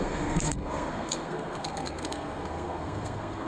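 Plastic clothes hangers clicking and clacking as jerseys are pushed along a clothing rack, with a sharp double click about half a second in and lighter scattered clicks after it.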